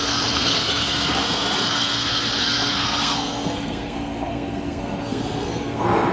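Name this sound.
machinery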